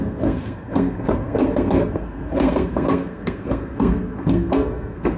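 Push-buttons on an old, rusty curtain ('tabs') control panel being pressed over and over: irregular clicks and taps, a couple each second.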